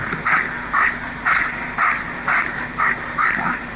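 A working dog barking in a steady rhythm, about two raspy barks a second.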